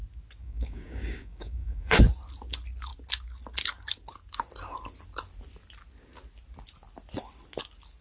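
Bubble gum (Dubble Bubble cherry gum balls) being chewed with the mouth close to the microphone: irregular wet smacks and clicks, with one much louder smack about one and a half seconds in.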